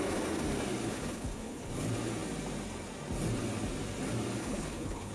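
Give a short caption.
1989 Austin Mini 30's standard 998cc A-series four-cylinder engine, with its standard exhaust, heard from the front of the car. It idles and is revved in short blips.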